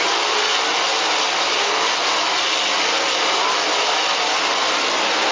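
A pack of 410 winged sprint cars racing on a dirt oval, many V8 engines blending into a loud, steady blare with faint wavering pitches.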